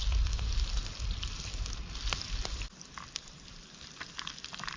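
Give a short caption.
Sliced green peppers and shallots sizzling in olive oil in a pan over a campfire.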